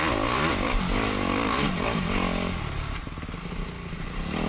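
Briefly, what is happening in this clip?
Yamaha YZ250F four-stroke single-cylinder dirt bike engine being ridden hard, revving up and dropping back again and again as the rider accelerates and shuts off. A couple of sharp knocks come from the bike over the rough track.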